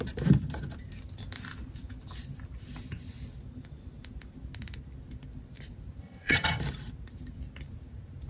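Wire cutters snipping through a coiled wire, one sharp snap about two-thirds of the way in, among faint handling rustles and a soft knock near the start.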